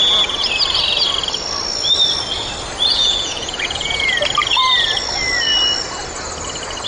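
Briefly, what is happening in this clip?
Birds chirping, with short whistles and quick falling chirps, over a steady chorus of insects trilling in short repeated pulses.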